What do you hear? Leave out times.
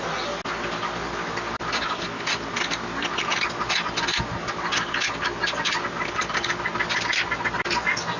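Light taps, clicks and scrapes of small wooden pieces being handled and set down on a workbench.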